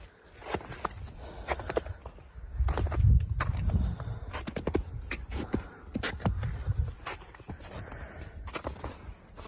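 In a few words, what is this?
footsteps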